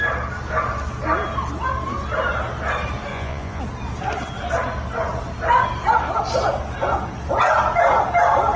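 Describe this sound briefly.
A dog vocalising off and on.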